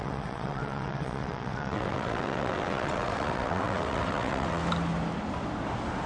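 Steady traffic noise with a low engine hum, a little louder from about two seconds in.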